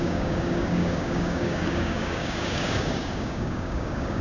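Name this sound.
ocean waves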